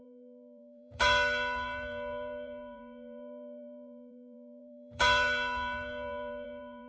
Le Bourg, Longny les Villages, France - Maletable - Église Notre Dame de la Salette
Maletable (Orne)
Église Notre Dame de la Salette
Tintements